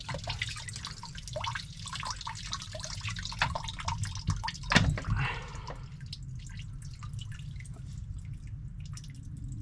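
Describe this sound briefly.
Water dripping and trickling out of a marine diesel's coolant passages as the leaking coolant pump is worked loose from the block.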